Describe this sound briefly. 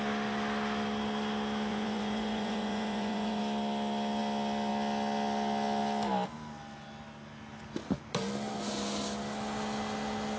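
Greenworks GPW3000 electric pressure washer's brushless motor and pump running with a steady hum over the hiss of water spraying through a rotating surface cleaner onto concrete.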